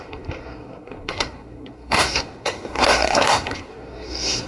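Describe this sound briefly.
Scattered sharp clicks and clacks from a plastic Nerf blaster being handled.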